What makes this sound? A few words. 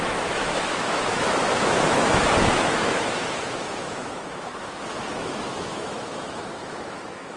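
waves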